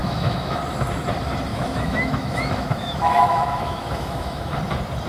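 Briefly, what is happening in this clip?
A train of vintage passenger carriages rolling away over the track, its low rumble slowly fading.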